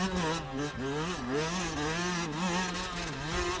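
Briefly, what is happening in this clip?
Dirt bike engine revving hard and unevenly as the bike climbs a steep rocky track, its pitch rising and falling with the throttle.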